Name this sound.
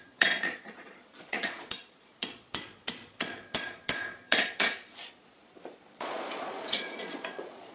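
hammer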